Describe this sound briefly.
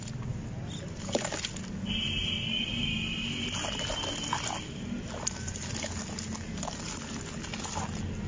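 Hands squeezing and kneading wet sand in a tub of water: squelching and sloshing, with scattered small splashes.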